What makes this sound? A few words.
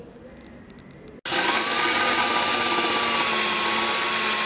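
drill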